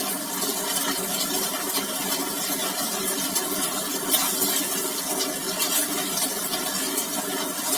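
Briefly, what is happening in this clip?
Tofu slices frying in hot oil in a wok: a steady sizzle with crackling pops throughout.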